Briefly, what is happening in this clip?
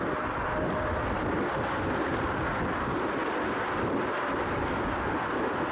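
Strong gusty wind buffeting the microphone, mixed with the engine noise of a jet airliner.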